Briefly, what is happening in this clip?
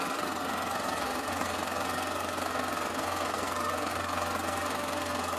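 Super 8 film projector running: a steady motor whir with the fast, even clatter of the film advance.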